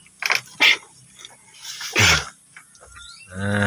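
Goats feeding on leafy fodder: a few short crackles early on, a short rough call about two seconds in, and near the end a low, steady bleat, the loudest sound.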